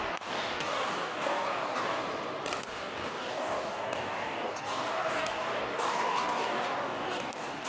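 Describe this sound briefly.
Pickleball paddles striking a plastic pickleball in rallies: sharp pops at irregular intervals, with people's voices in the background.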